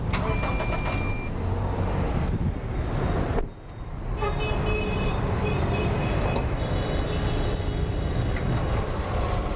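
Toyota Fortuner's 2.7-litre petrol four-cylinder engine running at idle. There is a short break about three and a half seconds in, and a high steady whine joins soon after.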